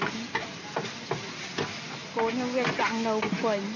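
Metal spatula scraping and clanking against a wide steel wok while stir-frying noodles, with a light sizzle underneath. The strokes are sharp and irregular, about two a second.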